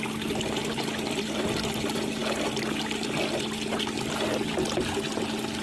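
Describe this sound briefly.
Water sloshing and pouring off a plastic gold pan as it is swirled and dipped in a tub of water while concentrates are panned down, with small clicks of gravel in the pan. A steady low hum runs underneath.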